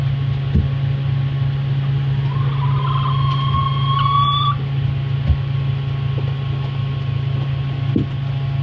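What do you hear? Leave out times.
Hen in a nest box giving one drawn-out, slightly rising call while laying an egg, over a steady low hum. A few soft knocks.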